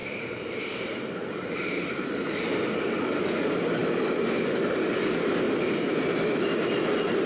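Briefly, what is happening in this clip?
NS ICMm Koploper electric trainset pulling into an underground station platform.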